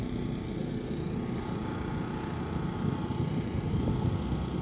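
A car audio system's subwoofers playing bass through the closed car, a steady low droning rumble that gets deeper and stronger near the end.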